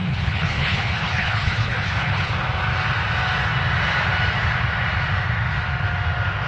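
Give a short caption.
Boeing 777-200LR's twin GE90 turbofans spooling up to takeoff thrust.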